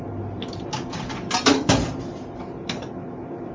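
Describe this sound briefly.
Sharp mechanical clicks and knocks.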